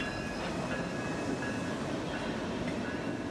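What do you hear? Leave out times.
BNSF diesel freight locomotives and double-stack intermodal container cars passing close by: a steady engine drone and the rumble and clatter of steel wheels on the rails, with short high-pitched wheel squeals coming and going several times.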